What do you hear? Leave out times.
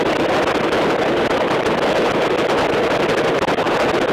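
Hail and rain hitting the roof and windshield of a moving vehicle, heard from inside the cabin as a loud, steady, dense pelting with no letup.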